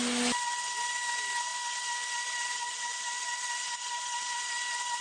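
Tornador Black cleaning gun blasting compressed air and water into car carpet: a steady hiss with a thin high whistle. It is louder for about the first half second, then settles.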